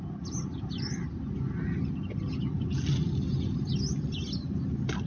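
Small birds chirping in short, scattered calls over a steady low rumble, with one sharp click near the end.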